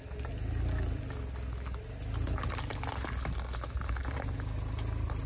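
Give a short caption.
A car creeping over things on asphalt, its tyre crushing soda cans with balloons, cucumbers and a plastic toy exhaust pipe. Under it runs the low rumble of the car, with clusters of sharp cracks and crunches as the objects give way.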